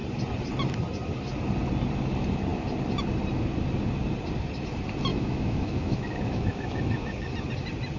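Marsh ambience: a steady low rumble under faint scattered bird chirps, with a quick run of short bird notes near the end.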